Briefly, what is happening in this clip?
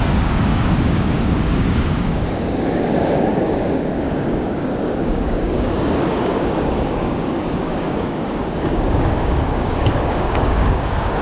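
Strong wind buffeting the microphone, heavy and rumbling, over the steady wash of breaking surf.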